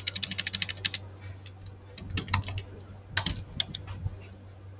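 Typing on a computer keyboard: a fast, even run of key clicks in the first second, then two short clusters of louder key presses about two and a half and three and a half seconds in.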